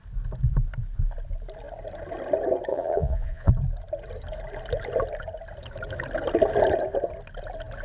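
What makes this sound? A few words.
water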